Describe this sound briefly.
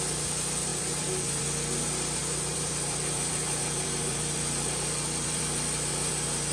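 Wood-Mizer LT15 portable bandsaw mill running steadily, its engine driving the band blade through a cherry log.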